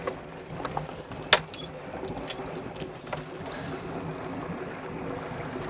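Boat engine running steadily at trolling speed, with a few light clicks and one sharp click about a second in while pliers work the hooks out of a netted muskie.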